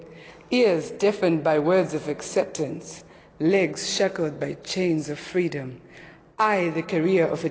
African Collection, NGZ, Harare Gardens, Harare, Zimbabwe - Blackheat sings in the African Collection...
Nancy Mukondyo aka Blackheat DeShanti recites a poem in the African Collection of the National Gallery of Zimbabwe Harare. She walks and dances around the display while reciting…
Blackheat DeShanti is a Harare performance poet often also presenting her work with her band.